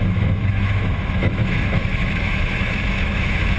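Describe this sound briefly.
Steady wind rush over a hood-mounted camera, with the drone of a 1951 Packard's straight-eight engine running at cruising speed underneath.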